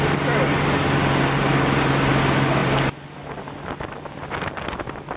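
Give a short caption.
Motorboat engine running steadily at towing speed with a low hum, over wind and water-spray noise.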